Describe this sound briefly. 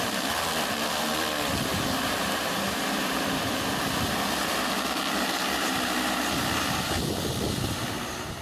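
DJI Agras T30 spraying drone in flight, its six large rotors running with a steady loud hum of several tones over a rushing noise.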